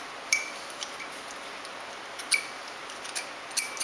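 A few sharp, light clicks, each with a brief high ring, from a small drilling tool and metal template being handled on a plastic model, over faint room noise. No drill is running.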